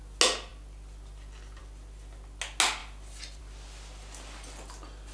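Small hard items being handled while a bag's contents are shown: a sharp click about half a second in, then a quick double click around two and a half seconds in and a faint tick after it, over a steady low hum.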